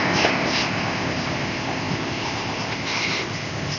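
A steady low background engine hum, with no speech over it.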